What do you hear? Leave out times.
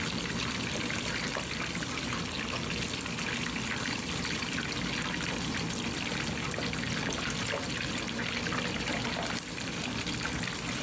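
Hot oil sizzling and crackling steadily around a whole snapper deep-frying in a pan.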